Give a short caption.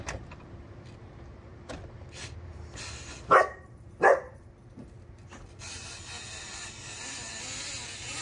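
Plastic clicks and knocks from a toy car wash playset being worked by hand.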